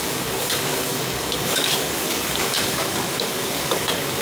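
Metal spatula and chopsticks stirring a stew in a large steel wok: irregular clinks and scrapes against the pan, about eight in all, over a steady hiss.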